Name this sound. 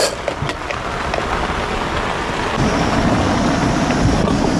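plastic container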